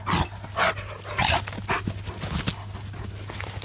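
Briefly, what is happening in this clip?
Large livestock guardian dogs playing on grass: panting.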